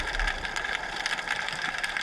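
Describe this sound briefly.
Underwater noise picked up by a submerged camera: a steady hiss with a faint high hum, broken by scattered knocks and low thumps.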